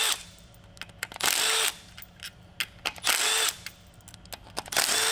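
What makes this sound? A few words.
cordless driver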